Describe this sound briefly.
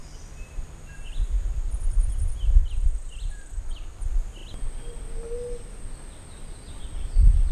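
Birds calling outdoors.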